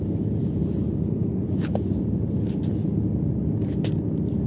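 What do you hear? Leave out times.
Steady low rumble of wind and sea, with scattered light clicks and scrapes as a multi-hook fishing line is handled.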